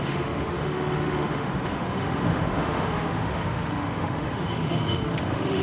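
Steady traffic noise from a busy city street, an even rumble of passing vehicles.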